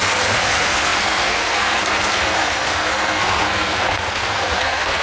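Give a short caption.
HO scale model freight train rolling past: the steady rattling hiss of many small wheels running on the rails, with a low hum underneath.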